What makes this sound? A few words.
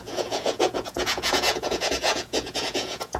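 pastel drawing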